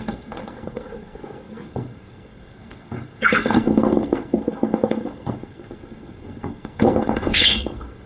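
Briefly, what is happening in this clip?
Budgie scrabbling and pecking about the seed-strewn cage floor, knocking its toys, in irregular bursts of scratching and rattling with a few sharp knocks.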